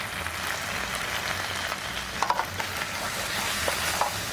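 Canned fish, chili and garlic sizzling in oil in a non-stick wok. From about two and a half seconds in, a wooden spatula stirring them scrapes and taps against the pan in short irregular clicks.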